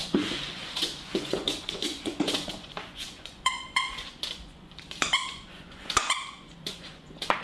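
Miniature dachshund playing with a plush toy on a wooden floor. Paws and toy knock and tap irregularly, with a few short high-pitched whimpers from about halfway through.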